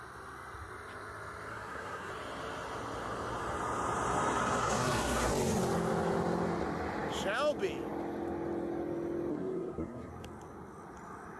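Racing cars at full throttle passing close by: the sound builds to its loudest as the white BMW M5 Competition goes past about five and a half seconds in, then the engine note drops in pitch and fades as the cars pull away. A brief shout follows about two seconds later.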